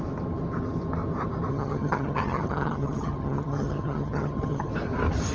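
Husky panting during rough play-biting, with scattered short clicks and snuffles from its mouth.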